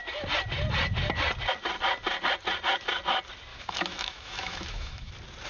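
Bow saw cutting through a log with quick, even push-pull strokes, about five a second, stopping about three and a half seconds in. A knock or two of wood and rustling follow.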